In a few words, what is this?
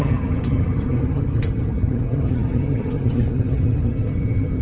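hum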